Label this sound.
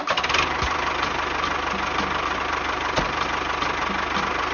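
tractor engine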